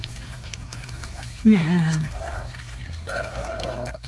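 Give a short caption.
Cane Corso puppies about four weeks old whimpering and yipping in short squeaks while they eat raw meat from a steel pan, with small wet smacking clicks throughout.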